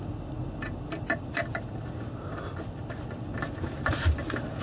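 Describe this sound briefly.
Small metallic clicks, taps and scrapes of wood screws and washers being handled and driven through a metal butt pad plate into a wooden rifle stock.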